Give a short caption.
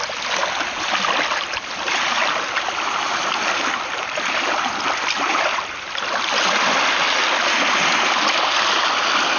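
Small lake waves lapping and washing onto a sandy beach.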